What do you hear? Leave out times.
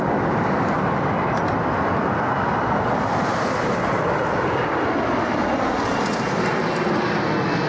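Jet airliners on final approach: the steady rumble and roar of a large four-engined jet's engines.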